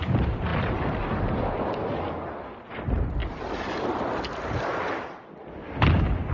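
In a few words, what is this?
footsteps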